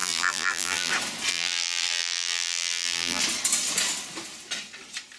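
Caged ducks making short, sharp calls, then a loud steady hiss lasting about a second and a half; the sound fades out near the end.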